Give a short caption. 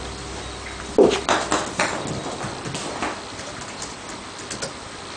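Small plastic toy cap clattering on a tiled floor: a few light taps.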